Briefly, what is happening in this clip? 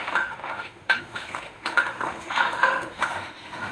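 Kitchen utensils and dishes clinking and knocking as they are handled, in a run of scattered clicks, some with a brief metallic ring.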